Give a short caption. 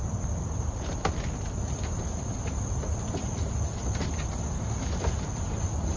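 A steady, high-pitched chorus of insects.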